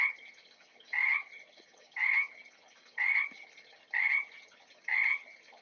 SMIP RANCH, D.R.A.P., San Mateo County, CA, USA - Frog at the Old Barn
Frog found in metal tub by the "Old Barn"
13 June 2014